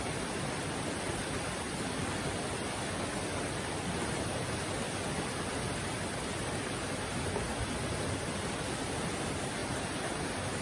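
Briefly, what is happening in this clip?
Heavy rain falling steadily, an even hiss that never breaks or changes.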